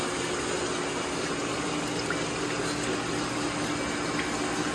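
Steady mechanical hum of running shop machinery: a constant low drone with an even whirring noise over it, unchanging throughout.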